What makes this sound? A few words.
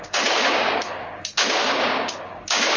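rifle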